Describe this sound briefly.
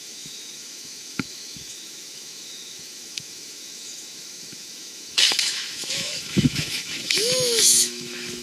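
Steady chirring of insects over a quiet field.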